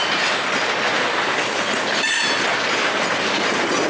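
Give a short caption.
Covered grain hopper cars of a freight train rolling past, wheels clicking over the rails with frequent short high-pitched flange squeals.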